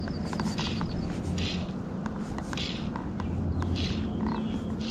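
Fly line being stripped in by hand through the rod guides during a retrieve: a soft swishing stroke about once a second.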